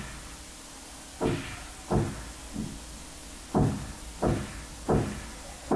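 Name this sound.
knocking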